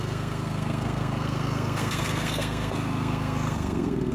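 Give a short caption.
Riding lawn mower engine running.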